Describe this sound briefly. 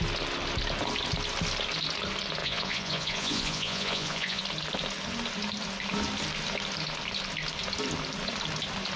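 Slices of goroho banana deep-frying in hot cooking oil in an aluminium wok: a dense, steady crackling sizzle of bubbling oil.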